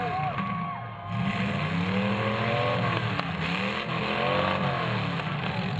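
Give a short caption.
Several demolition derby cars' engines revving loudly at once, their pitch repeatedly climbing and dropping back as the cars accelerate and back off.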